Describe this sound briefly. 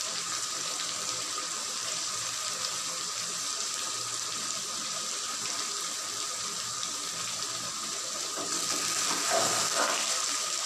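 Fish curry simmering in a pan on the stove: a steady hiss of the gravy and oil bubbling.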